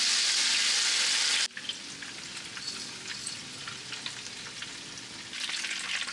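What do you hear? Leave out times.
Marinated pork chops frying in hot oil in a frying pan.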